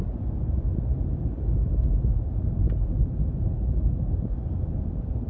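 Steady low rumble of a car being driven, engine and road noise.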